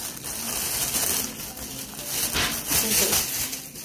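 Thin plastic grocery bag rustling and crinkling as it is shaken out and handled, louder in bursts about one and a half seconds in and again about three seconds in.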